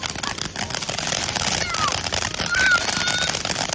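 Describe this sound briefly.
Ground fountain firework spraying sparks.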